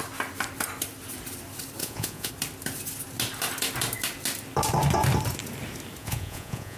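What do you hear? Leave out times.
Round steel flour sieve tapped by hand over a steel bowl while wheat flour sifts through: a quick series of light taps.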